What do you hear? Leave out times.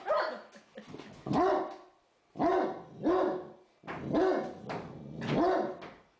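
Great Dane barking at a toy remote-control helicopter.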